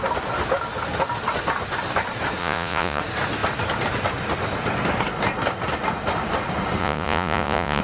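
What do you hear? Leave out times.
BR Standard Class 9F 2-10-0 steam locomotive approaching and passing with a train of coaches.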